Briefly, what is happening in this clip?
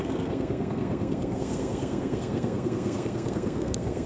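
A motor running steadily nearby, a dense, even low rumble, with a few brief sharp sounds over it.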